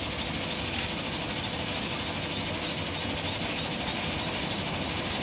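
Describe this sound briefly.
JCB 3DX backhoe loader's diesel engine running steadily under hydraulic load as the backhoe arm digs sand, a constant mechanical hum with a faint steady whine.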